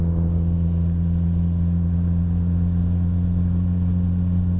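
Suzuki GSX-S1000's inline-four engine running at a steady cruise while the motorcycle is ridden, heard from the rider's helmet as an even, low drone with no change in pitch.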